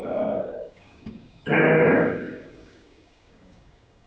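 A man's voice reading a text aloud into a microphone: two short phrases, the second louder, then a pause.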